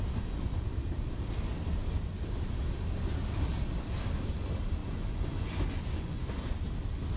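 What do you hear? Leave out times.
Freight train of covered grain hopper cars rolling past with a steady, heavy rumble of wheels on rail.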